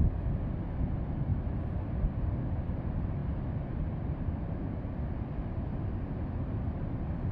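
Niagara Falls' falling water making a steady, even rushing noise with no breaks.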